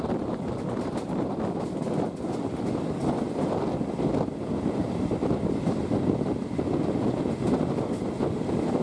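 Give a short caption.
Steady rush and rumble of a train running along the track, heard from on board, with wind on the microphone.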